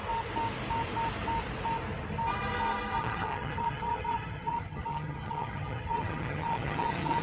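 Versa handheld UHF two-way radio giving a short, high key beep with each press of its scroll button, about two to three beeps a second, as it steps through its menu settings toward the CTCSS tone setting.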